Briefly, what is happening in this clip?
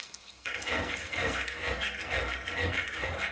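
A steel hand file rasping on metal in quick repeated strokes, dressing a brazed bicycle braze-on part.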